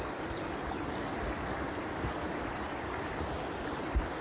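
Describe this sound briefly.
Steady rushing of a fast-flowing river.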